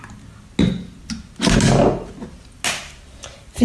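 Handling sounds of a small plastic bottle of vitamin E oil and a plastic dropper over a glass: a few sharp plastic clicks spaced about a second apart, with one louder rustling handling noise near the middle.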